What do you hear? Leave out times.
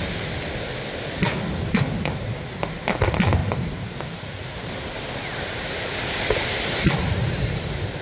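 Aerial fireworks shells bursting in an irregular run of sharp bangs, some alone and some in quick clusters, over a steady wash of surf on the beach.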